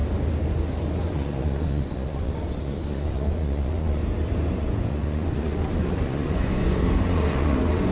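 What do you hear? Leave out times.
City street ambience.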